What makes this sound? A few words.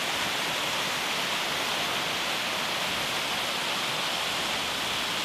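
waterfall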